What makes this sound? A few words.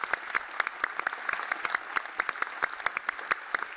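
crowd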